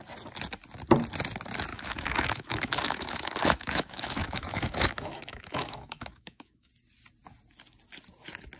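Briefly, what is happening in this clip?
Clear plastic figure packaging crinkling and rustling as it is handled and pulled away from the figure, in bursts with a few short pauses.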